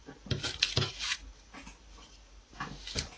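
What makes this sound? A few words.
paper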